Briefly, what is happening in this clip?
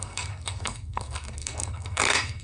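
Plastic packaging crinkling and rustling while plastic shoe-rack parts are handled.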